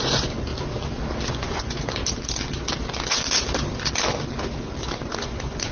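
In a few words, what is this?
packaging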